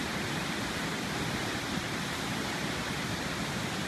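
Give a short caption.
Spokane River's Upper Falls thundering over a basalt ledge: a loud, steady roar of falling and churning white water, unbroken throughout.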